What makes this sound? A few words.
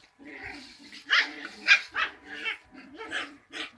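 puppy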